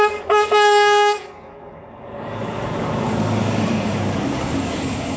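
Horn of a Plasser & Theurer track maintenance machine sounding two short toots and one longer blast about half a second in, a horn greeting ("Makro") for the trainspotter. Then the machine's rumble as it passes close, swelling to its loudest about three and a half seconds in and fading.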